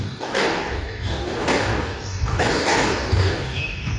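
Squash ball smacked by racquets and hitting the court walls: three sharp smacks a little over a second apart, ringing in the hard-walled court, with dull thuds of movement on the wooden floor.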